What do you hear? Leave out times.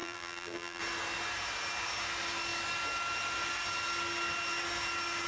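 Exped Widget, a compact rechargeable battery air pump, running steadily as it inflates a large self-inflating sleeping mat through its valve.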